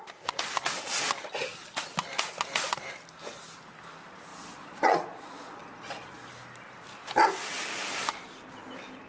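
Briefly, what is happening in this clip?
Cane Corso barking at a jet of water from a mini washer.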